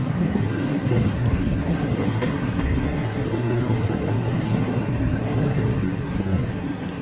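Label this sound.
freight train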